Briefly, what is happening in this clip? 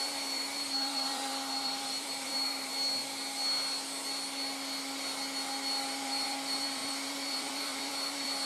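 1960s Dateline DLMD hairdryer running steadily: its motor hums under a broad rush of air, getting a little louder and softer as it is moved about over the head.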